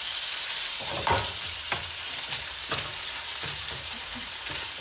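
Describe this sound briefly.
Mushrooms and onion sizzling in a hot nonstick wok, stirred with a wooden spatula that scrapes and knocks against the pan.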